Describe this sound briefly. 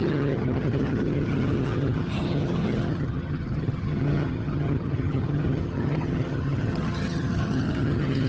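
Cannondale 440 quad's single-cylinder four-stroke engine being ridden hard, its revs climbing and falling with the throttle and gear changes.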